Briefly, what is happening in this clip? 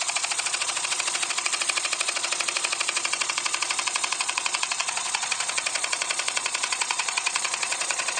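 Stuart S50 model steam engine running on compressed air on its first run: a rapid, even exhaust beat over a steady hiss of air. It has no gland packing and no gaskets on one side of the cylinder, so air escapes at the joints.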